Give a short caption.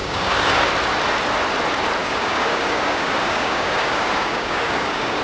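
Audience applause in a large concert hall.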